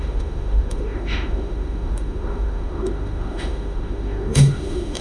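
Medium hook pick and tension wrench working the pin-tumbler cylinder of a Matlock 2538 padlock: faint metallic ticks as the pins are picked, with one louder click about four and a half seconds in.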